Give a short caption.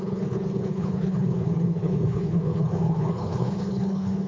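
Dodge Viper GTS's V10 engine heard from inside the cabin, running steadily at a moderate, even pitch while cruising, with only small rises and dips in pitch.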